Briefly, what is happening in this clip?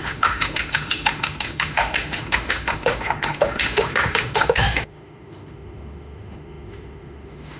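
Metal fork whisking raw eggs in a ceramic bowl.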